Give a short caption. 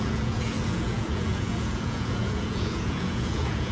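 Steady restaurant room noise: an even low rumble with a constant low hum running through it.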